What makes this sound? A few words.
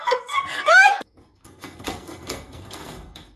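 door handle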